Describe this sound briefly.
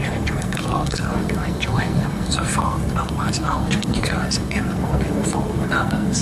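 A man whispering steadily, keeping his voice down because someone is asleep in the room.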